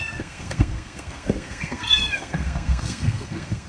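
A cat meowing twice, about two seconds apart: two short, high meows that fall in pitch, with faint low thuds between them.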